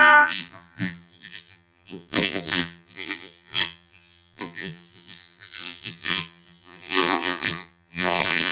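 Plastic Lego Duplo bricks clicking and knocking as they are handled, in scattered single clicks at first, then a dense rattling clatter over the last two seconds or so.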